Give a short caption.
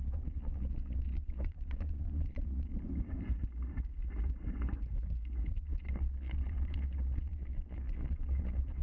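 Cyclocross bike ridden hard over a rough grass and dirt course: constant wind rumble on the bike-mounted camera's microphone, over tyre noise and rattling, with scattered sharp knocks from bumps.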